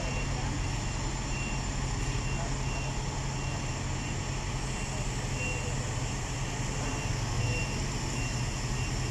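Heavy diesel engine of a mobile crane running steadily while it holds a precast concrete bridge girder aloft. A faint, high warning beep repeats at an even rate throughout.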